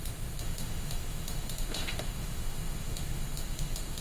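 Light, irregular clicking of a computer mouse, many clicks in quick succession, over a faint low steady hum.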